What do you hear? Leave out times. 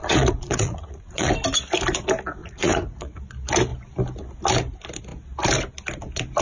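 Hands squishing, pressing and stretching slime: quick wet clicks and pops.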